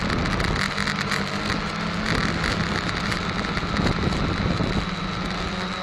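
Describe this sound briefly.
SK450 quadcopter's four brushless motors and propellers droning, heard from the camera on board; the pitch rises and falls as the throttle changes through the flight.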